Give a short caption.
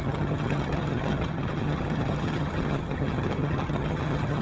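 Steady wind rumble on the microphone aboard a moving boat, over the boat's engine and the wash of the sea.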